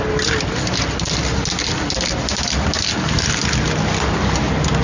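Aerosol spray-paint can hissing in a rapid run of short, sharp bursts for about three seconds, then easing off, over a steady low background hum.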